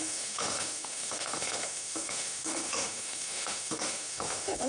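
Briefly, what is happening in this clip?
Green chillies and chana sizzling in hot oil in a steel kadai.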